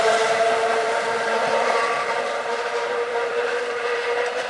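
Train Jaune electric motor car (SNCF Z 100 series, car 117) running along the narrow-gauge track. A steady whine sits over the running noise, and both fade as the car pulls away.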